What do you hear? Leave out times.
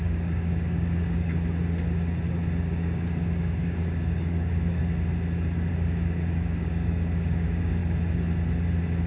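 Steady cabin drone of a Bombardier Q400's twin turboprop engines and propellers.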